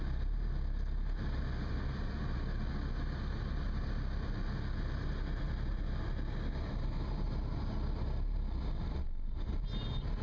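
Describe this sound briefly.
Steady engine and traffic noise heard from inside a car's cabin in slow, congested traffic.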